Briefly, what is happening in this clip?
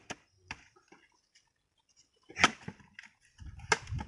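Axe chopping and splitting firewood.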